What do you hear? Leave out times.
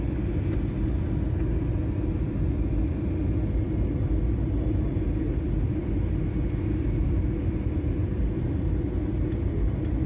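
Steady cabin noise of a jet airliner descending to land.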